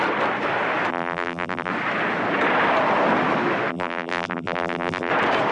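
Warplanes crash-landing on an aircraft carrier deck: a loud, dense rumbling roar with many sharp cracks and clatters through it.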